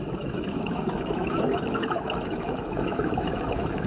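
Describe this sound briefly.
Scuba regulator breathing heard underwater.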